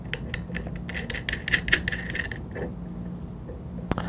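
Small metal nut being spun by hand onto a threaded stud through a battery lug, a quick run of light metallic clicks and scrapes that stops about three seconds in.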